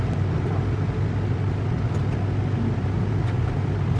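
Motorhome driving at low speed, heard from inside the cab: a steady low engine hum and road noise, with a few faint rattles.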